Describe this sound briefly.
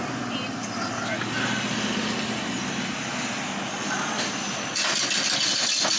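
Car idling, heard from inside the cabin: a steady low engine hum with faint muffled voices.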